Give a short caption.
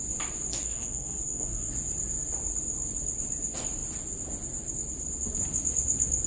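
Crickets trilling in a steady, continuous high-pitched drone, with a few faint knocks early on.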